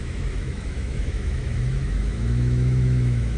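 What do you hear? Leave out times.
A car driving on a snow-covered road, heard from inside the cabin: a steady low drone of engine and tyres.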